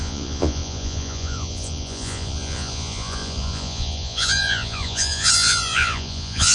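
Young kittens mewing: a few faint, thin mews early on, then three louder, high-pitched mews in the second half, the middle one the longest.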